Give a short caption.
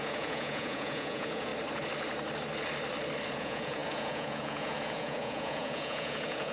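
Bell 47 helicopter with a Soloy turbine conversion running at flight power, turbine whine over the rotor beat, as it lifts off the pad into a low hover. The sound stays steady throughout, with a thin high whine above it.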